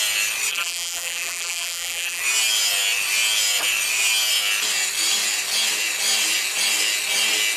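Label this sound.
angle grinder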